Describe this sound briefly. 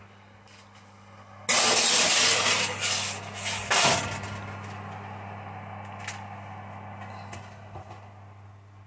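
Metal baking tray being slid into an oven onto its wire rack.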